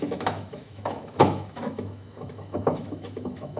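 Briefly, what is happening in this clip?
Hands working inside a stripped Peugeot 407 front door on the window regulator and glass guide: irregular knocks, clicks and scrapes of plastic and metal parts being pushed and shifted to get the glass back into its rail.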